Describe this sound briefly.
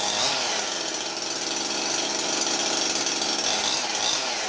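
Husqvarna 51 two-stroke chainsaw pull-started.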